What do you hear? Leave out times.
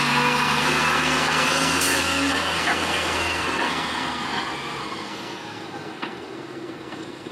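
1999 Crane Carrier garbage truck with an Impac CSL side-loader body driving off: its diesel engine runs steadily.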